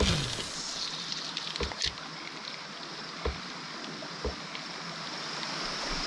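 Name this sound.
canoe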